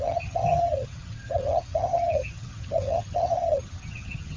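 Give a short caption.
A dove cooing: short rising-and-falling coos repeated steadily, mostly in pairs, with occasional low rumbles.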